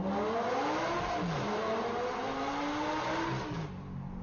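Lamborghini Gallardo LP560-4's 5.2-litre V10 with an Armytrix valved exhaust accelerating hard, heard from inside the cabin. Its pitch climbs, dips briefly about one and a half seconds in, climbs again, then falls away near the end as the throttle eases.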